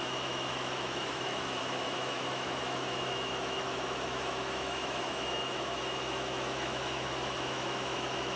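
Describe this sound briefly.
Robotic grinding and cutting cell deburring metal castings: steady grinding and cutting noise from the tool spindle, with a constant high whine over a low hum.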